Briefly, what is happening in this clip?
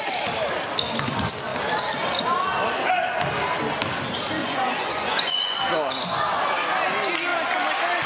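Basketball dribbled on a hardwood gym floor during play, under steady chatter from spectators, all echoing in a large gym.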